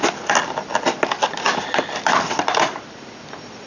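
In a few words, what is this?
plastic packaging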